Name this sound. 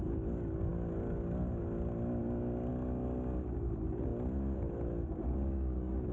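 motorcycle engine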